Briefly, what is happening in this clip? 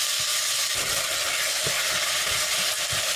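Diced red onion sizzling steadily in hot olive oil in a stainless steel pot as it is sautéed to brown, stirred with a spoon that knocks softly against the pot now and then.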